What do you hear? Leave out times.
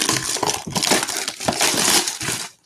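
Cardboard trading-card blaster box being torn open by hand: crackling, tearing and scraping of the carton.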